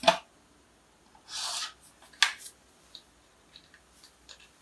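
Whiteboard marker drawing a line along a ruler on a whiteboard: a sharp click against the board shortly after the start, a short scratchy marker stroke about one and a half seconds in, then another sharp click, with a few faint ticks between.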